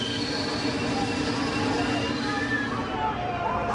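S&S Screamin' Swing pendulum ride in operation: a steady, loud mechanical drone with thin high whines from the air-driven swing arms, with riders' voices over it.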